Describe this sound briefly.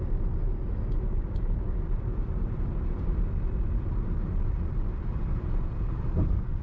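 Steady engine and tyre noise inside a moving car's cabin, a low rumble at road speed.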